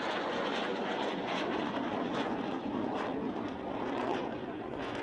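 Jet noise from a Panavia Tornado's twin RB199 afterburning turbofans as the fighter makes a low display pass. The sound is loud and steady, and deepens in pitch as the jet goes by and moves away.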